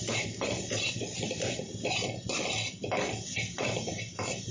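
A spatula stirring and scraping chopped spring onions and spices around a kadhai, about three strokes a second, over the sizzle of the onions frying.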